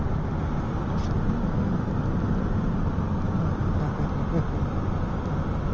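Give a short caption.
Steady road and engine rumble heard from inside a moving car's cabin, the Ford Freestyle, with a few short low thumps spread through it.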